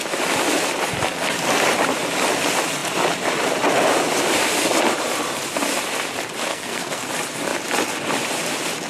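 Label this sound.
tarp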